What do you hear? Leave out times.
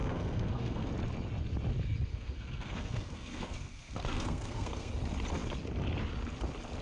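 Wind rushing over the microphone of a chest-mounted action camera as a full-suspension mountain bike (YT Jeffsy) runs fast down a gravel trail. Tyre noise on the loose surface is mixed with frequent knocks and rattles from the bike over bumps.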